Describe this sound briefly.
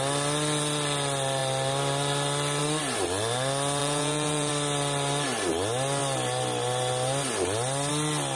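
Large two-stroke chainsaw crosscutting a felled teak log at high revs.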